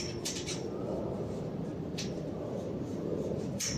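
Sharp metallic taps and clinks on a galvanized steel greenhouse pipe frame as fittings are worked onto the arch hoops: a quick cluster in the first second, a single tap a little after two seconds, and a louder tap with a brief ring near the end, over a steady low background noise.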